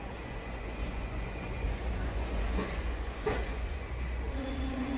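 Hong Kong double-decker electric tram running on its tracks, heard from on board as a steady low rumble, with a couple of short clacks in the middle. A steady tone comes in near the end.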